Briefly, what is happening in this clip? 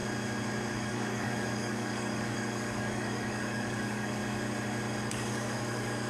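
Royal Master centerless grinder running its automatic infeed cycle, with a steady electric machine hum.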